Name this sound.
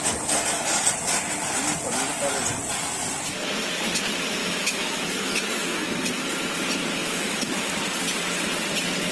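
running water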